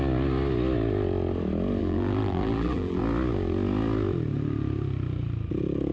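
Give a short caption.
Yamaha dirt bike engine being ridden hard, its pitch rising and falling constantly as the throttle is worked.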